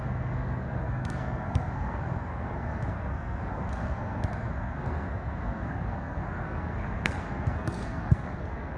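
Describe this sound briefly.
Beach volleyball struck by players' hands and forearms during a rally: sharp slaps at irregular intervals.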